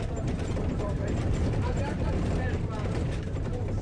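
Jelcz 120M city bus's diesel engine running steadily under way, heard from inside the bus, with frequent small rattles and clicks from the bus body.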